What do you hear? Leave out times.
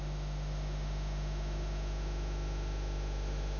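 Steady electrical mains hum with its overtones, under a constant hiss, getting slightly louder through the pause.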